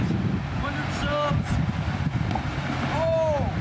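Wind noise buffeting the microphone throughout, with brief distant voice calls about a second in and again near the end.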